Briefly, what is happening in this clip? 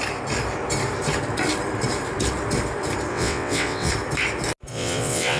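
Rice grains being stirred in hot sand in a metal pan: a scatter of small, irregular ticks and clicks.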